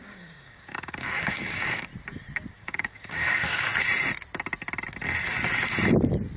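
Fishing reel whirring with fast clicking in three spells of a second or two, as a hooked pike is wound in.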